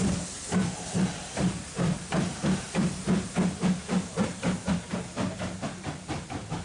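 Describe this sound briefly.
Tkt48 steam tank locomotive pulling away, its exhaust chuffing over a steady steam hiss.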